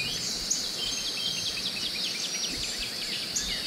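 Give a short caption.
Birds chirping and trilling over a steady high-pitched insect drone.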